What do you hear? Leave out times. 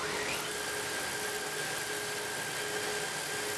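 Asphalt plant machinery, the rotary drum dryer among it, running as a loud, steady mechanical din with constant whining tones.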